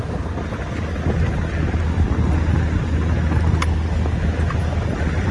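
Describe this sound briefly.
A steady low engine drone with a few sharp light clicks over it.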